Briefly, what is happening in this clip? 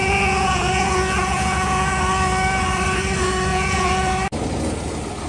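A motor running steadily with a high-pitched hum over a low rumble.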